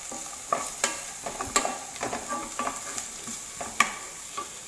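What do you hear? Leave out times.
Chopped onions, ginger and garlic sautéing in oil in a steel pan while a spatula stirs them: a quiet sizzle under repeated scraping strokes, with a few sharper taps of the spatula on the pan.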